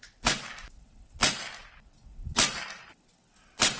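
Four shots from a Savage B22 Precision bolt-action .22 LR rifle firing standard-velocity SK Rifle Match ammunition, about a second apart, each a sharp crack with a short ringing tail.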